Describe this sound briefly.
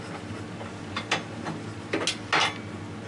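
Hand tools tightening the screws that fix a fence rail to a table saw: irregular sharp metallic clicks and clinks in short clusters, with pauses between, over a steady faint low hum.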